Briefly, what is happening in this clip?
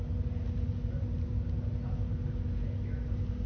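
Steady low rumble of room background noise with a constant hum underneath, and faint rustling of artificial leaves being handled.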